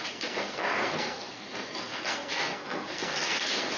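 Packing tape and brown paper wrapping being picked at and torn off a parcel: a run of short rips and rustles, with a longer tear near the end.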